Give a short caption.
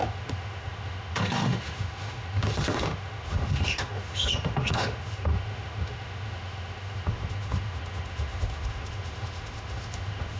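Food-preparation handling sounds: scattered knocks and clicks of a plastic tub and utensils against a wooden cutting board over a steady low hum.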